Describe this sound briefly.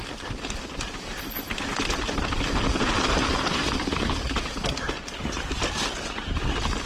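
Mountain bike riding down a rocky, leaf-strewn singletrack: tyres rolling and rattling over rock and dirt with the bike clattering, under a low rumble of wind on the microphone.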